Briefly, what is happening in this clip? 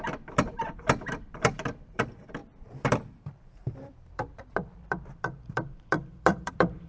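A toddler bangs a plastic toy shovel against a wooden play structure.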